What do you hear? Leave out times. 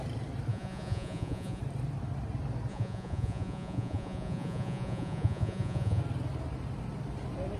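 Busy street-market traffic: a steady low rumble of passing vehicles and background voices.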